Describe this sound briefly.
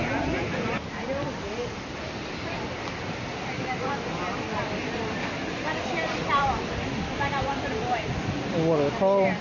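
Steady rush of a waterfall and shallow rocky river, heard under the chatter of many people talking around it.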